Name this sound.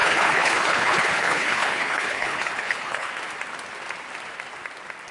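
applause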